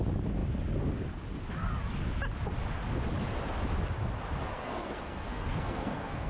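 Steady rushing of water, with wind buffeting the microphone.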